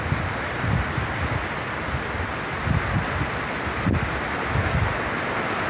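Heavy rain falling steadily on open pond water and vegetation, an even hiss. A brief low knock about four seconds in.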